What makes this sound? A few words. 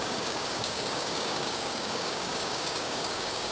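rain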